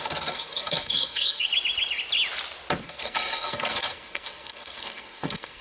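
Wooden poles knocking and scraping against a log frame as they are laid across it, with several sharp knocks. A small bird chirps a quick run of high notes about one and a half seconds in.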